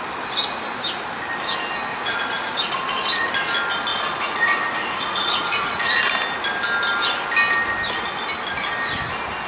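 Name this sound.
wind chime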